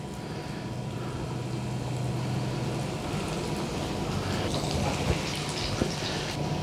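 Breadcrumb-coated chicken breasts shallow-frying in hot oil, a steady crackling sizzle that grows louder after a second piece is laid into the pan about halfway through. A sharp click just after the start.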